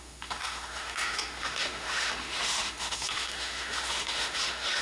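Cosmetic packaging being handled and opened by hand: a string of irregular small clicks and taps mixed with short rustles of cardboard and plastic.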